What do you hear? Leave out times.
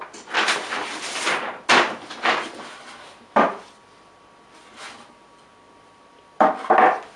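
Repeated scratchy strokes of drawing on a canvas. After a pause, a few sharp wooden knocks and clatters as stretched canvases are handled.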